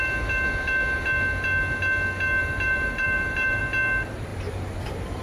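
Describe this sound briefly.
Freight train cars rolling past a railroad grade crossing, wheels rumbling and clacking on the rails, over the steady ringing of the crossing-signal bell.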